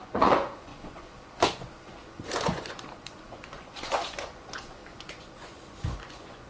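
Handling noise of cardboard packaging being moved and set aside: a handful of separate knocks and rustles, with a dull thump near the end.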